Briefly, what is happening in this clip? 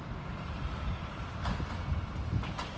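Automated side-loader garbage truck's diesel engine running with a steady low hum as its hydraulic arm lifts and dumps a trash cart. Several short clanks and knocks come through.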